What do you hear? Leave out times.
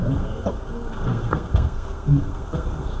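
Low, murmured voices in a small meeting room.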